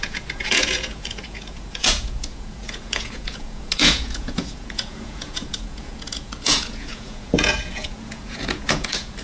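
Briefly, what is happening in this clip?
A plastic CD jewel case and disc handled by hand: several sharp plastic clicks and snaps.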